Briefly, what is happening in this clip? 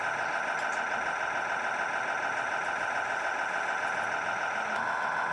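Remote-controlled scale construction models, among them a single-drum soil compactor, driving over dirt with the steady high whine of their small electric drive motors and gearing.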